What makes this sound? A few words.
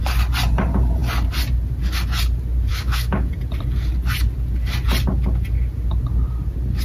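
trading cards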